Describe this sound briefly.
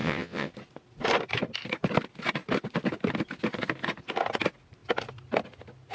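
Plastic toiletry bottles, jars and small glass nail polish bottles being handled and set into a cardboard box.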